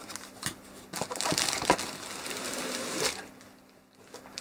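Plastic wrapping crinkling and cardboard rustling as a plastic-wrapped shoulder bag is pulled out of a cardboard box, with a couple of sharp knocks; the rustling runs from about a second in to just past three seconds, then dies away.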